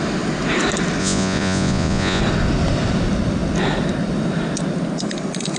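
Steady wind and surf noise with three heavy breaths about a second and a half apart. Near the end, a quick run of light metallic clicks as pliers work the lure free from the fish's mouth.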